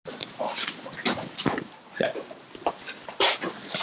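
Irregular clicks, knocks and rustles of a microphone being handled, setting in suddenly out of dead silence, with one sharper knock a little past the middle.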